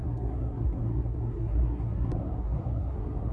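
Steady low rumble of a Jeep cruising at highway speed, heard from inside the cab: road and engine noise.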